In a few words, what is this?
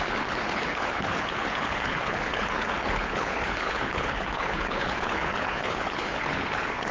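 audience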